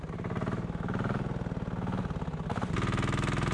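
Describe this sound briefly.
Diesel engine on a kids' mini quad running and pulling as the quad is ridden through mud, heard in several short cut clips.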